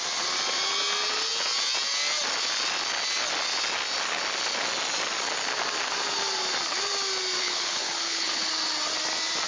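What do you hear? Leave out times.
Kawasaki ZZR1400's inline-four engine heard onboard at track speed, its note rising and falling over and over as the rider accelerates, brakes and changes gear. A heavy rush of wind noise lies over it.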